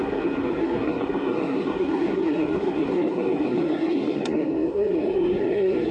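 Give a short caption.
Radio-controlled model truck or machine running.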